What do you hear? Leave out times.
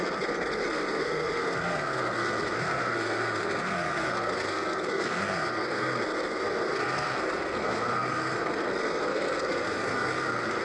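Dirt bike engine being ridden off-road, revving up and down again and again as the rider works the throttle and gears.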